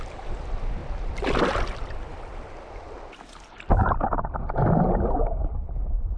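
Shallow river water sloshing and rushing around a brown trout held in the current for release, with a short splash about one and a half seconds in. About four seconds in the sound turns dull and muffled, heard from a camera under the water.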